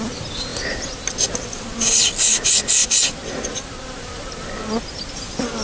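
A sharpening stone drawn along the hard-steel riveted knife blade of a New Holland 317 hay baler in a short run of about five faint scraping strokes about two seconds in, taking the burrs off the edge. Insects buzz faintly throughout.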